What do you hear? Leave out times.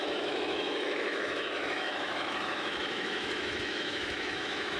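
HO scale model train running, its small electric motor and gears making a steady mechanical whirr, heard close up from a camera riding on the train.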